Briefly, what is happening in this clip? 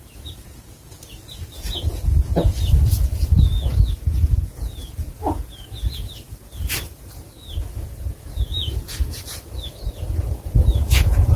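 A free-range chicken flock foraging, faint against many short, high, falling chirps that repeat throughout.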